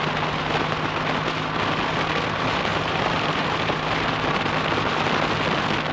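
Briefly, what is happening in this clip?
Freshly rebuilt BSA A65 Thunderbolt's 650 cc parallel-twin engine running steadily on the move, under heavy wind rush over the microphone.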